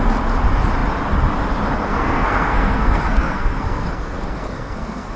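Outdoor background noise: a low rumble of wind on the microphone and a distant passing vehicle whose noise swells and then fades away near the end.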